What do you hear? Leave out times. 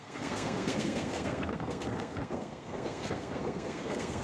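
Passenger train running at speed, heard from its window: a steady rush of wheel and rail noise mixed with wind.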